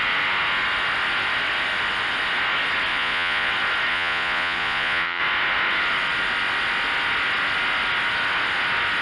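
Hyundai HY2000si inverter generator's four-stroke engine running steadily.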